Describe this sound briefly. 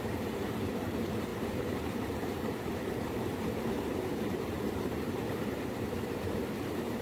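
Steady rush of fast-flowing water in a narrow rice-field irrigation channel.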